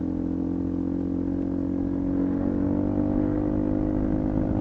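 Small-displacement motorcycle engine running steadily as the bike rides on, its pitch and level rising slightly as it gathers speed, picked up by a microphone inside the rider's helmet.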